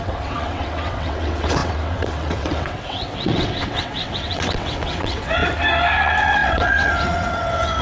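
A rooster crowing once: one long call starting about five and a half seconds in, falling in pitch as it ends.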